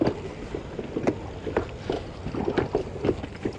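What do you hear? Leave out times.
Mountain bike going down a steep rocky trail: frequent irregular knocks and clatters as the wheels hit rocks, over a steady low rush.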